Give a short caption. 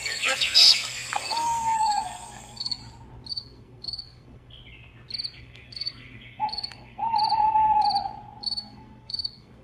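Insects and birds outdoors.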